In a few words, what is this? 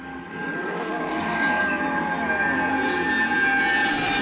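moaning voices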